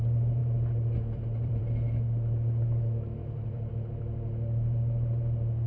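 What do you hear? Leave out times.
Jeep engine running with a steady low drone while driving slowly over a rocky dirt off-road trail, easing off briefly a few times, with light clicks and rattles from rocks under the tyres.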